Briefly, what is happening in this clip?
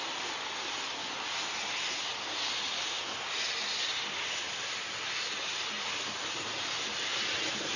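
Narrow gauge steam locomotive coming in slowly with a steady hiss of escaping steam.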